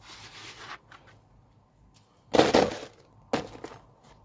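A brief gritty scrape and crunch of lime mortar being worked with a trowel, followed about a second later by one sharp click.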